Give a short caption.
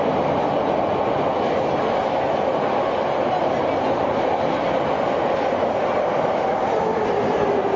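Moscow metro train running, heard from inside the carriage: a loud, steady rumble of wheels and running gear.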